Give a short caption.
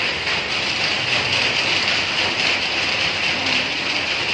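Steady hissing background noise, strongest in the upper-middle range, holding the same level throughout.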